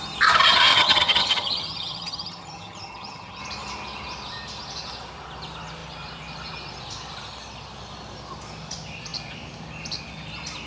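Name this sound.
wild turkey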